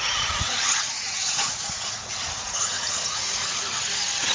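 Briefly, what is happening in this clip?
Several radio-controlled off-road cars racing on a dirt track: their motors whine up and down in pitch as they accelerate and pass, over a steady hiss of tyres on loose dirt.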